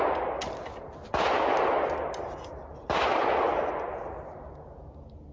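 Three gunshots about a second and a half to two seconds apart, each a sharp report followed by a long echo that fades over a couple of seconds.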